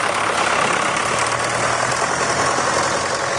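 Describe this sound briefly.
A procession of vintage tractors, among them grey Fergusons, blue Fordsons and red Massey Fergusons, drives past one after another, their engines running and knocking steadily as each one passes close by.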